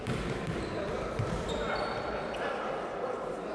Lithuania, Utena, basketball in a new school sport hall
18 January 2011